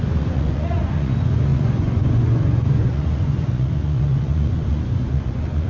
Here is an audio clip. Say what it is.
Sound of air pump at a gas station
Sound of an air pump at a gas station (often known as a petrol bunk or a petrol pump locally) in Bengaluru, Karnataka state, India in a winter evening.
air-pump, Bengaluru, bengaluruconfinementsoundscape, gas-station, India, Karnataka